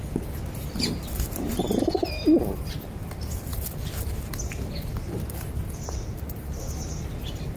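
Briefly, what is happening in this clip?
Feral pigeons close by.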